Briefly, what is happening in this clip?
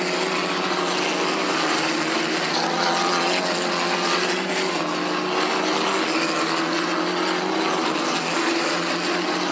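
Race car engines at high revs as cars drive past on a circuit, the engine notes shifting in pitch.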